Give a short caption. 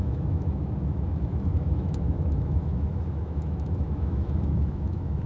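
Steady low rumble of a vehicle on the move, swelling and easing a little.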